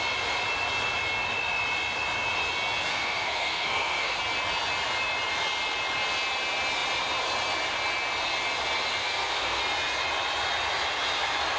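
Antonov An-124's four Progress D-18T turbofan engines running at taxi power: a steady jet roar with a high whine of several close tones over it.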